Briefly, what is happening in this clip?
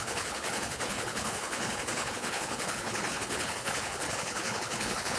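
Steam locomotives running at speed on parallel tracks: a fast, even beat of exhaust chuffs over steady rail and wind noise from the moving train.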